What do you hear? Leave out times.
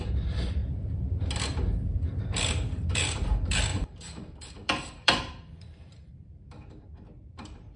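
Socket ratchet clicking in short, irregular strokes as the brake-hose bracket bolt is backed out.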